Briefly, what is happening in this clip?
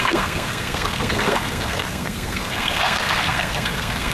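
Small waves lapping on a sandy lake shore.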